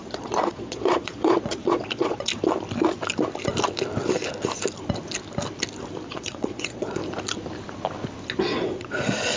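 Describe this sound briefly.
Close-miked chewing of rice eaten by hand, with wet mouth clicks and lip smacks.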